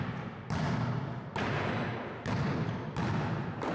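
Basketball dribbled on a hardwood gym floor: about five bounces, a little under a second apart, each ringing on with a long echo in the hall.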